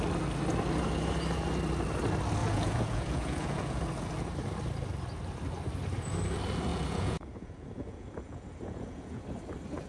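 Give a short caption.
Road traffic passing close by: car and motorcycle engines running, with tyre noise on asphalt.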